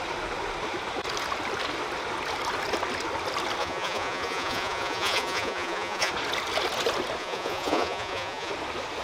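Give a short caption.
Shallow stream running steadily over rocks, with scattered short splashes as hands rinse greens in the water.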